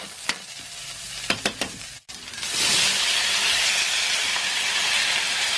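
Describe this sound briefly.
Sliced onion frying in hot oil in a wok, with a metal spatula scraping and clicking against the pan.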